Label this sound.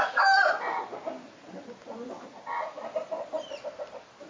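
animal call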